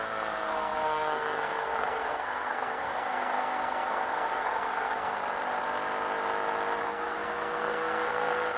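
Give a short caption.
Ferrari 312B's flat-12 racing engine at speed, heard from the cockpit, its revs climbing and dropping over and over through gear changes.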